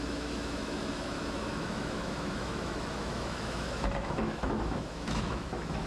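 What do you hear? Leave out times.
Commercial dish room noise: a dish machine running steadily.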